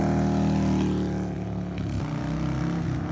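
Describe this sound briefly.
Motorcycle engine revving.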